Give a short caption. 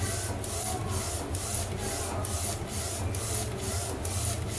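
Neixo A3 DTG flatbed printer printing on a T-shirt: the printhead carriage shuttles back and forth over a steady low motor hum.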